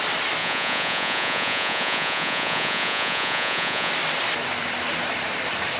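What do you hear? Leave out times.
A small waterfall splashing into a rock pool, a steady rushing hiss of falling water.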